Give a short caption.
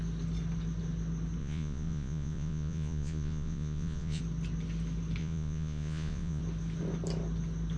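A steady low electrical or appliance hum with a thin high whine above it, and scattered faint clicks and taps of people eating by hand from ceramic plates.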